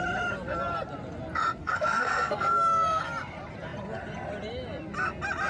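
Roosters crowing, the loudest a long crow with a held, steady note about two seconds in, with fainter crows and calls near the start and end.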